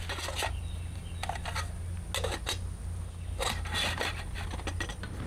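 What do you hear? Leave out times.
Titanium camp cookware and cups clinking and knocking as they are unpacked from a mesh bag and set down on a folding camp table: a string of separate clinks and taps over a steady low rumble.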